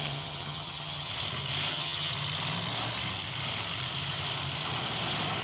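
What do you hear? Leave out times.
Demolition derby cars' engines running and revving in the pit, with voices in the background.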